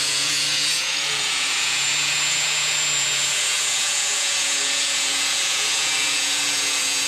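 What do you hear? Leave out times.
Corded angle grinder cutting through stainless steel bimini frame tubing: a steady high-pitched motor whine over harsh cutting noise.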